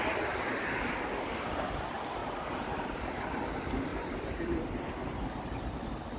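Steady outdoor rush of surf and wind noise along a seafront, swelling briefly in the first second or so.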